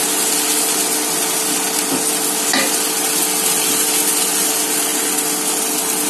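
Cold sugar syrup sizzling as it is ladled over hot, freshly baked semolina-and-nut cookies on a very hot baking tray, a steady hiss. A single sharp knock about two and a half seconds in.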